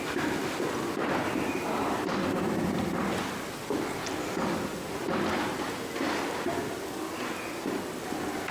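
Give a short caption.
Irregular knocks and thuds echoing in a large hall, scattered through the whole stretch over a low room background.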